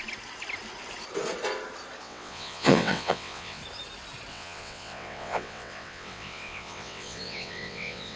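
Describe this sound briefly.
Kitchen handling sounds across quick cuts.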